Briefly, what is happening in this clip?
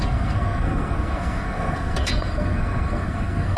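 Steel pliers clicking and clinking against a rusty drum-brake return spring and shoe hardware while prying the spring off: a few sharp metallic ticks spread out.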